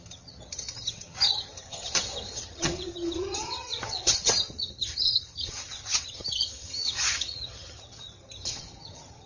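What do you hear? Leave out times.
Young chicks peeping in short, high, repeated cheeps, with bursts of wing flapping and sharp knocks against a wire-mesh crate as they scramble about.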